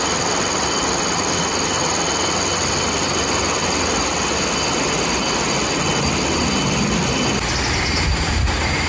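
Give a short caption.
Shallow forest river flowing.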